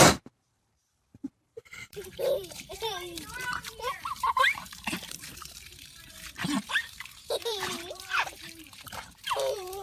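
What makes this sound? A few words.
water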